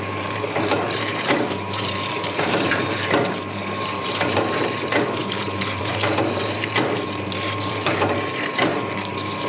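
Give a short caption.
Electric dough mixer running steadily with a low motor hum, and irregular knocking as the dough turns and slaps in the bowl. It starts up suddenly.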